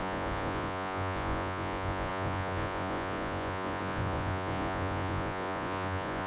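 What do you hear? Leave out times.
Shallow, fast river rushing over a stony riffle, a steady hiss of running water.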